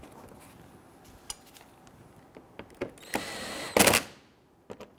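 Cordless power driver spinning a screw into the plastic splash guard under a bumper: a steady whine for under a second, then a short, louder burst about four seconds in. A few faint clicks of plastic being handled come before it.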